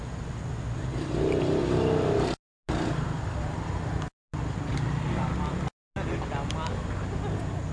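Indistinct low voices over a steady low rumble. The sound cuts out completely three times, for a fraction of a second each.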